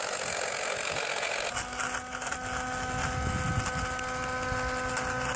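Portable 12-volt tyre-inflator air compressor running, first as a noisy haze. About one and a half seconds in, at a cut, it changes to a steady pitched hum. The hum is the motor running without pushing any air, which the owner takes as a sign that something is wrong with it.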